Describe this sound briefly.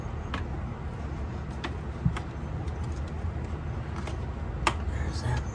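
Sharp, separate clicks and taps, about six in all, as parts are fitted by hand on the plastic intake manifold of a Jeep Wrangler's 3.6 L Pentastar V6, over a steady low hum.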